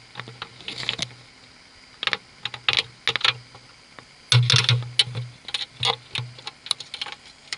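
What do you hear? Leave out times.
Irregular clicking and tapping of crabs' shells, claws and legs knocking against a crab trap and the camera, with a few duller knocks.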